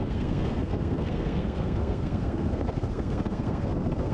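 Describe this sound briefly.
Wind rushing over the microphone of a cyclist's camera while riding.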